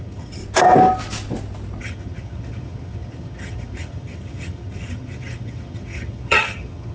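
A loud clatter of metal kitchenware with a brief ring about half a second in, then faint short scraping strokes of a serrated knife sawing horizontally through a sponge cake layer, and a second sharp knock near the end.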